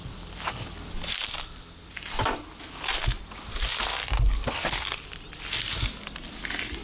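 Footsteps crunching through tall dry grass and weeds, a step roughly every second.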